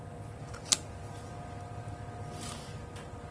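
One sharp click about half a second in, from a pen and acrylic ruler being handled on paper, over a faint steady hum.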